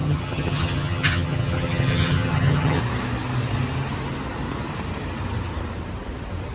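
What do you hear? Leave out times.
City street traffic: motor vehicles driving past with a steady road-noise background.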